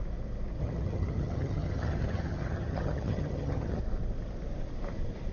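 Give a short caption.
Pickup truck driving slowly along a rutted dirt road, heard from inside the cab: a steady engine hum and the rumble of tyres on the rough track, with a few knocks as it goes over bumps.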